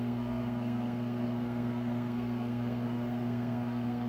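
Steady low electrical or mechanical hum with a faint hiss behind it.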